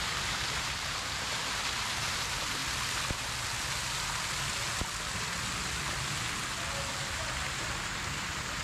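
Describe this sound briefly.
Steady rush of falling, splashing water from the pools' water features.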